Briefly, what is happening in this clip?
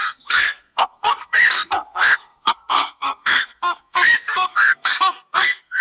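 Black-crowned night herons calling.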